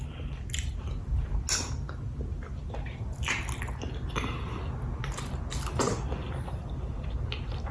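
A person chewing and biting a boiled egg up close, with scattered short wet clicks and smacks of the mouth, over a faint steady low hum.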